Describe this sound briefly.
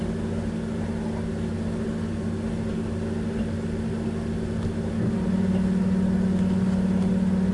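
Steady low background hum with no speech.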